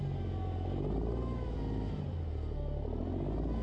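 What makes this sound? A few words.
truck engine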